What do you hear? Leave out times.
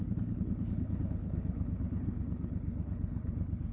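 Triumph Scrambler 1200 XC's 1200 cc parallel-twin engine, heard from the saddle, pulling through slow traffic with the throttle rolled on and off so the pitch dips and rises.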